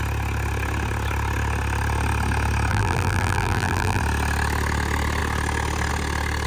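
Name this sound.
tractor engine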